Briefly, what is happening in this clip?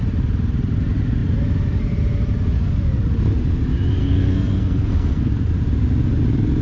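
Motorcycle engine running steadily at low speed: the Suzuki V-Strom 650 XT's 645 cc V-twin, with faint rises and falls in pitch as the throttle changes, among a line of other motorcycles.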